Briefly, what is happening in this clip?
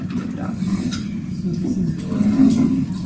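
Indistinct, low murmuring voices in a room, with no clear words.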